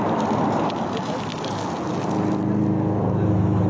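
A motor engine running with a steady low hum that comes in about halfway, over a rumbling background noise.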